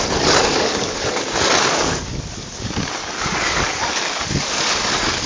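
Wind buffeting the microphone of a camera carried by a skier moving downhill, mixed with the hiss of skis sliding over packed snow; the noise swells and dips unevenly.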